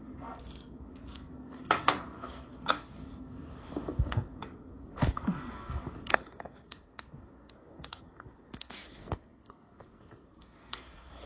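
Hands working a laptop: scattered keyboard taps and clicks, with a few sharper knocks and bumps as the laptop and the recording phone are handled.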